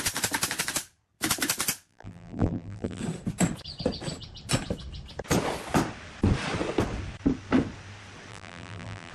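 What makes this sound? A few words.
nail gun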